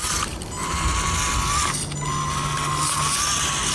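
Electric motor and gearbox of a WPL Ural RC crawler truck whining steadily under throttle as it crawls over rock. The whine wavers slightly and cuts out briefly twice, about half a second in and about two seconds in.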